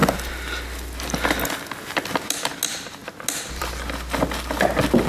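Light, scattered clicks and rustling as plastic wiring harness connectors are unplugged from a car's power window switch panel: the locking tabs pressed in and the plugs pulled out.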